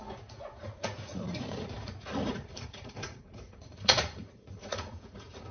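Hands working a plastic zip tie behind a corrugated washing-machine drain hose and its valve connection: rustling and scattered clicks of plastic, with one sharp click about three and a half seconds in.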